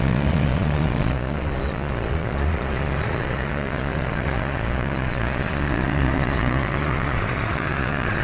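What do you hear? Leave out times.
A steady low engine drone.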